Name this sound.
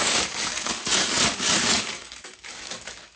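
plastic bag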